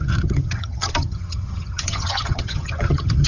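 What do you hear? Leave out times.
Water splashing and dripping around a snowy grouper held by a lip gripper at the boat's side, a string of short splashes over a steady low rumble.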